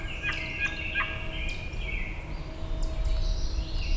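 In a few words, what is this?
turkey call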